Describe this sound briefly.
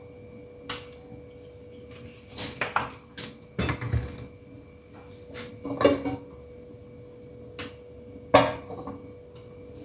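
Scattered knocks and clinks of kitchen handling: a plastic oil bottle being set down and an aluminium pot being shifted on the stovetop.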